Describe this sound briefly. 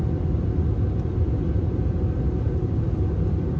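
Steady cabin rumble of an Airbus A320-216 in flight, heard from a window seat over the wing: the CFM56-5B engines and rushing airflow, with a faint steady whine above the low roar.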